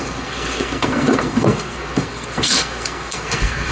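Knocks and clatter from handling the engine cowling of a Suzuki 15 outboard, two sharp knocks just past a second in, then a short hissing swish and a few light clicks.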